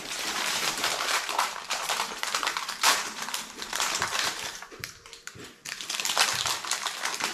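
A plastic snack bag being handled and crinkled: a dense crackling in two stretches, with a short lull around the middle.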